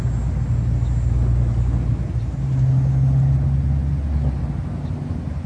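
Steady low rumble of distant motor traffic, with an engine hum that steps up in pitch about two seconds in and fades back near the end.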